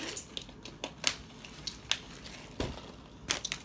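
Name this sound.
chip bag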